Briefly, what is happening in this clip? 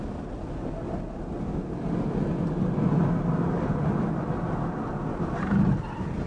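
Tesla Model 3 Dual Motor Long Range heard from inside the cabin, cornering and accelerating hard on a race track.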